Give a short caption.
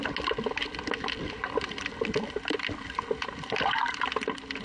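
Underwater sound picked up by a submerged camera.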